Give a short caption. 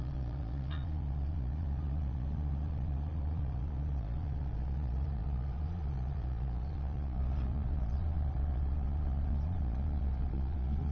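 Mini excavator's engine running steadily, its note shifting up and down several times as the hydraulics lift and swing a heavy load on a strap.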